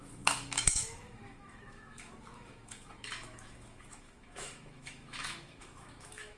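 A person sucking cooked snails out of their shells with short, sharp wet slurps, the loudest pair about half a second in, followed by a few quieter sucks and mouth sounds.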